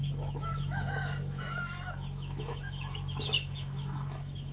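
Chickens clucking, with a few soft clicks and rustles from a cow feeding at a fodder trough, over a steady low hum.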